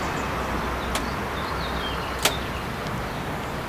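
Outdoor ambience: a few faint, short chirps from small birds over a steady low hum, with two sharp clicks, about a second in and again about two and a half seconds in.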